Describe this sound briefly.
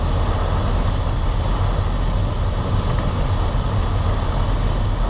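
A light single-engine airplane's piston engine and propeller running steadily, heard inside the cockpit with a deep, even drone and the rush of air over the cabin.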